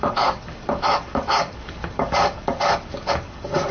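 A coin-shaped scratcher token rubbing the scratch-off coating off a paper lottery ticket in quick, short strokes, about four a second.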